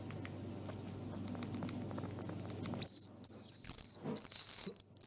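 Baby squirrel squealing: four very high-pitched cries in a row, starting about three seconds in, each falling slightly in pitch. Before them there is only a faint low hum with soft ticks.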